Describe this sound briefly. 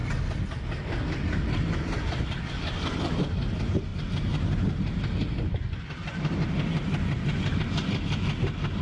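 ALCO diesel locomotive with a 16-cylinder ALCO 251 engine, chugging steadily as it pulls the train under power, heard from an open coach window. Its wheels clatter over the rails alongside.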